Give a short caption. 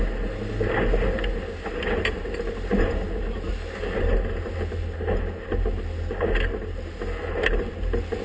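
Inflatable motorboat under way across choppy water: a steady motor drone, with the hull knocking and splashing irregularly through the chop.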